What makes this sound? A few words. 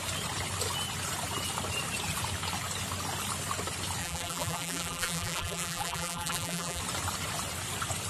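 trickling water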